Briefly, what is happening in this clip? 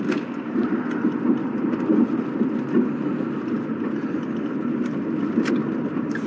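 Car running on the road, heard from inside the cabin: a steady low road and engine rumble with frequent small clicks and rattles.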